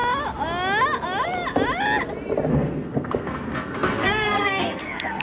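A young child's high-pitched wordless vocalizing, rising and falling squeals in two stretches, over the low rumble of a bowling ball rolling down a wooden lane, with a few sharp clacks near the end as pins are knocked down.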